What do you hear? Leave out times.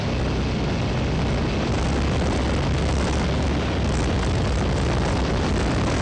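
Buell XB12Scg's air-cooled V-twin running on the move, heard under heavy wind rush on a helmet-mounted microphone.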